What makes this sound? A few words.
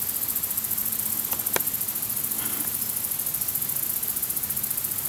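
ambience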